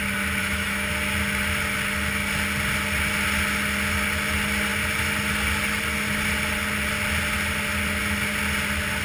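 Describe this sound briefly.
Ski-Doo touring snowmobile engine running steadily under way, its pitch wavering slightly a few times, over a steady hiss.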